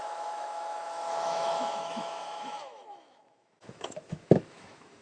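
Hand-held hair dryer blowing steadily, then switched off about two and a half seconds in, its motor tones gliding down as it winds down. About a second later come a few sharp clicks and one louder knock.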